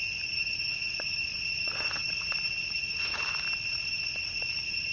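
Steady high-pitched insect drone, one tone with overtones, holding level throughout. Brief rustles about two and three and a half seconds in, and a few light ticks.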